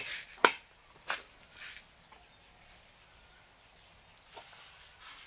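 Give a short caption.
Steady high-pitched chirring of insects.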